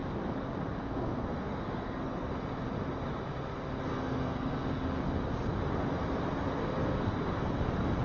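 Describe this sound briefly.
Steady wind rush over a tiny onboard keychain camera's microphone as a Dynam Cessna 182 RC foam plane flies, with the even drone of its brushless electric motor and propeller underneath.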